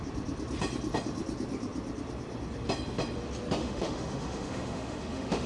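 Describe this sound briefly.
Electric multiple-unit train passing close by, its wheels clicking over the rail joints in quick pairs as each bogie goes over, over a steady rumble.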